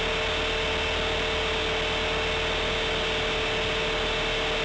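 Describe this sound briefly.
450-size RC helicopter's motor and rotor whining steadily at a near-constant pitch, recorded from a camera strapped to the helicopter itself, so it is very loud and distorted.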